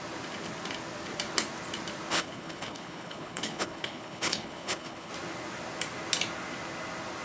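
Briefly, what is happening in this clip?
Sparse, irregular small metallic clicks from a lock pick and tension tool working the pins of a Kaba Gege pin-tumbler cylinder, about a dozen over the stretch against near silence.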